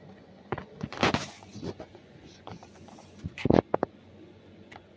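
Handling noise of a picture book and a hand-held phone being moved over it: soft paper rustles and light clicks, with a louder short bump about three and a half seconds in.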